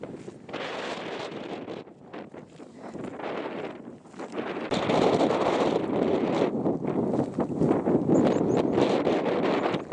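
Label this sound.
wind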